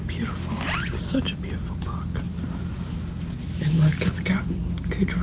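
Soft whispering, with the rustle of a book being handled and turned over.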